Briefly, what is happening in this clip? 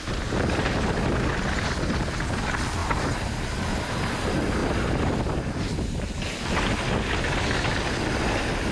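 Wind rushing and buffeting over the microphone of a camera carried by a rider descending on a downhill mountain bike, mixed with the tyre and trail noise of the ride. The noise is steady and heavy in the lows, with a few brief dips.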